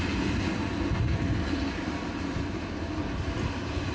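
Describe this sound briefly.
Passenger coach running on the rails, heard through its open window, with a steady high-pitched metallic squeal from the wheels over the noise of the running gear.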